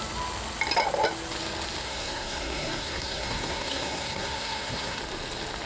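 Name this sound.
frying food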